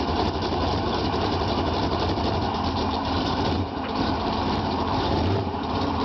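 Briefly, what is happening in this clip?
A vehicle engine idling steadily, loud and low-pitched.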